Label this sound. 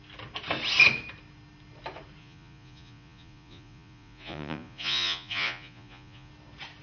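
cordless drill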